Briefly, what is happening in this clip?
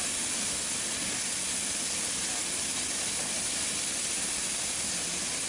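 Rebuilt Southern Railway Merchant Navy class 4-6-2 steam locomotive 35006 standing with steam hissing steadily: an even, high hiss with no chuffs or beats.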